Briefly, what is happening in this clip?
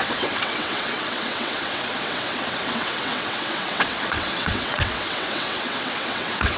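Steel hatchet poll hammering a wooden tent stake into the forest floor.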